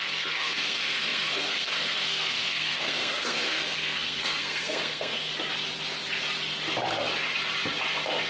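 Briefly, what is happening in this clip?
Julienned radish and carrot being tossed by hand with wet chili seasoning for kimchi in a steel bowl and scooped into a plastic container: a steady wet, crackling rustle.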